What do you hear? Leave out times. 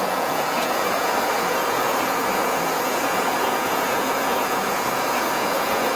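Gas blowtorch flame running with a steady rushing hiss, held on burning noodles.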